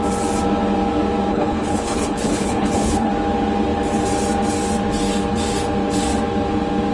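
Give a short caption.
Aerosol spray can hissing out paint in short repeated bursts, with a few longer pauses, over the steady hum of a spray booth's extractor fan.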